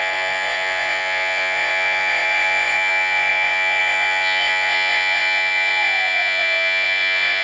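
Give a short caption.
Sound-decoder diesel engine sound of an HO-scale EMD SD40-2 model locomotive, its 16-cylinder 645 prime mover recording playing steadily through the model's small speaker with a thin, whiny tone.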